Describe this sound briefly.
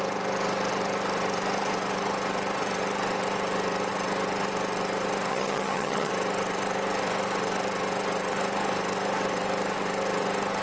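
Small engine running steadily at a set speed in standard trim, on its ordinary fuel without HHO, under a constant electrical load of about 350 watts.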